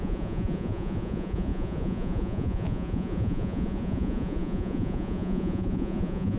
I put the mikes into empty foxhome on the mound. Sounds are: wind outside and tractor in the distance
Lithuania